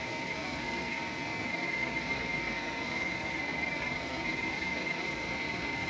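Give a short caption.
Plastic-recycling extruder line with a self-cleaning screen changer running, a steady machine drone with a constant high-pitched whine.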